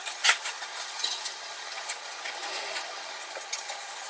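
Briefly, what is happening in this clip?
Paintbrush scrubbing a finishing coat onto the painted back and base of a wooden cupboard: a steady rubbing of bristles on board, with scattered light clicks and taps.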